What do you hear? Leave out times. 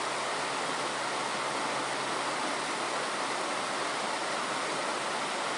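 Steady rushing of a shallow, rocky stream.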